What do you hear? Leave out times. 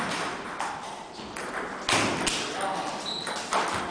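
Table tennis rally: the ball is hit with rubber-faced paddles and bounces on the table in a run of sharp clicks at uneven intervals.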